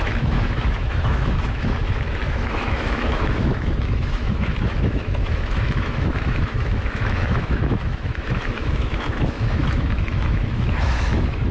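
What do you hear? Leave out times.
Loud, steady low rumble of wind buffeting the microphone.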